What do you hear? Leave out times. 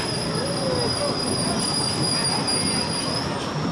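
Electric bumper cars running on the ride's metal floor.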